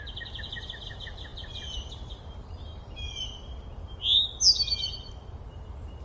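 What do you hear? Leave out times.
Songbirds singing and calling: a steady run of short chirps, falling notes and trills.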